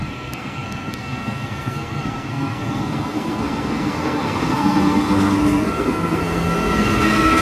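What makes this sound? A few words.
train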